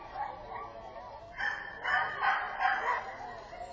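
Dogs barking faintly and irregularly, with indistinct voices, over outdoor background noise; the barking is busiest in the middle of the stretch.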